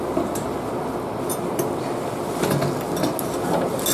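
A few scattered metal clicks and scrapes as locking pliers twist thin steel mechanics wire onto a lawnmower's brake-bail cable.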